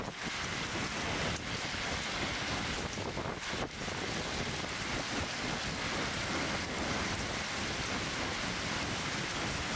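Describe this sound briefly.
Heavy hail and strong wind in a severe thunderstorm: large hailstones pelting the pavement in a dense, steady, really loud rush of noise, with wind gusting on the microphone.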